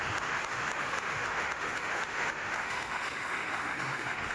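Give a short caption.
Audience applauding steadily: many hands clapping in a hall.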